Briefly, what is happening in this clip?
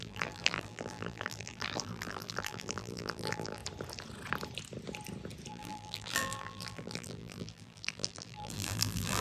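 Two cats eating from a metal bowl, with quick wet chewing and lapping clicks.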